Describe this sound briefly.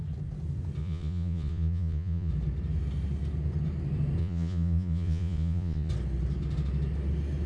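Car engine and road noise heard from inside the cabin.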